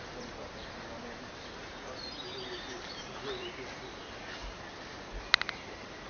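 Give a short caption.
Outdoor ambience.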